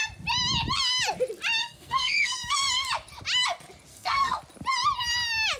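A dog whining in a quick series of high-pitched whines, about ten in six seconds, several dropping in pitch at the end. A low rumble about a second in.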